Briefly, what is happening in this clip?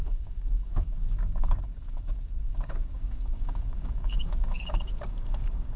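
Low, steady road and engine rumble heard from inside a moving car, with scattered light clicks and taps.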